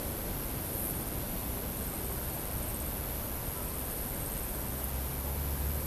V Drago, Maribor, Slovenia - corners for one minute
one minute for this corner: V Drago